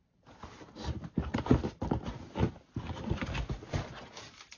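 A cardboard shoebox being opened and handled: a run of irregular hollow knocks and rustling as the lid and sides are pulled about, after a brief pause near the start.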